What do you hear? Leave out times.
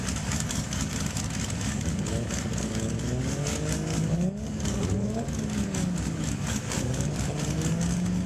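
Race-prepared Chevrolet Corvette C6's V8 idling loudly at the exhaust.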